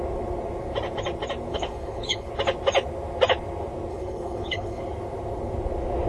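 Peregrine falcon calling: a quick run of about eight short, sharp calls between a half and three and a half seconds in, then one single call with a falling pitch about a second later. A steady low rumble runs underneath.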